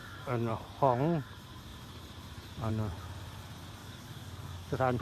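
A man speaking in short phrases, with pauses between them, over a steady low background hum.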